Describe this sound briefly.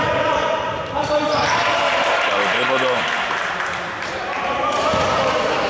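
A basketball being dribbled on a hardwood court, bouncing repeatedly, in a large echoing sports hall, with voices over it.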